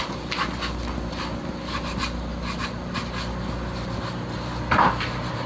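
Light rubbing and scattered small taps as a plastic helmet is handled and wiped down, with one louder bump about four and a half seconds in. A steady low hum runs underneath.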